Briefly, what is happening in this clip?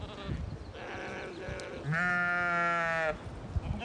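Zwartbles ewes and lambs bleating: about six calls one after another, some lower and some higher-pitched.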